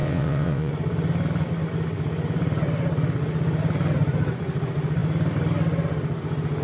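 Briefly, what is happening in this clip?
Road traffic on a town street: a steady low engine drone of motor vehicles with general street noise and a few brief clicks.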